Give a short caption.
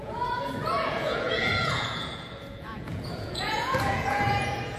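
A basketball dribbling on a hardwood gym floor among the indistinct shouts of players and spectators, all echoing in a large hall.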